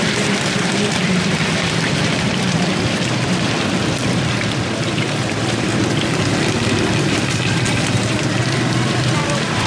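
Steady sizzle of Cambodian leek cakes (nom kouchay) frying in shallow oil in a wide wok, with small crackles scattered through.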